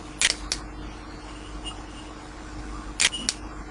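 Two clicks of a computer mouse's left button, each a press followed a quarter second later by a softer release: about half a second in and again near the end, picking points in a CAD program.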